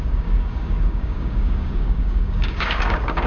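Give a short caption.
Steady low rumble with a faint constant hum on a ship's bridge.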